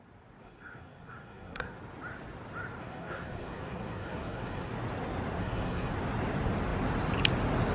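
A bird calling: a quick run of about six short calls, half a second apart, with a sharp click among them. The steady outdoor ambience grows louder, and a second sharp click comes near the end.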